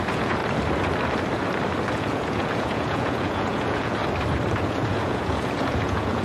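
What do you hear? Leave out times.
Steady rain falling.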